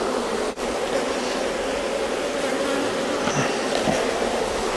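Honeybees buzzing in a steady hum around an opened, crowded hive. There is a short click about four seconds in.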